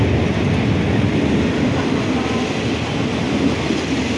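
Hitachi diesel-electric locomotive passing at close range as the train pulls into the station, its engine running, followed by passenger coaches rolling by with a steady rumble of wheels on the rails.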